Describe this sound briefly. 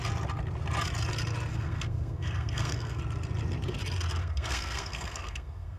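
Die-cast metal toy truck rolling and scraping across a wooden tabletop as it is pushed and drifted by hand, in several passes with short gaps, over a steady low hum.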